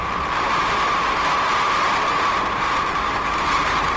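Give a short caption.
Heavy cloudburst rain and wind beating on a car, picked up loud and unbroken by the dashcam inside.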